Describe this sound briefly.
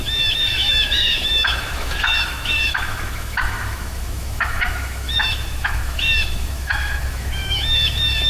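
Wild turkey hen cutting: irregular, excited bursts of rapid, sharp clucks mixed with yelps that keep coming in runs with short breaks between them.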